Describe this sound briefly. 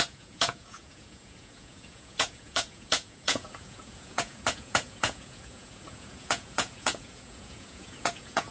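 Repeated sharp strikes of a hand tool, coming in quick groups of two to four with short pauses between.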